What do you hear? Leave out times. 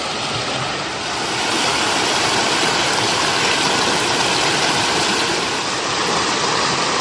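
A mountain creek rushing and splashing over granite rocks in a steady wash of water noise.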